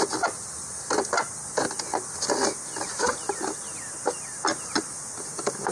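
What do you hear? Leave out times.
Irregular sharp clicks, taps and knocks of a white plastic RV roof-vent lid being worked onto its aluminium hinge and frame.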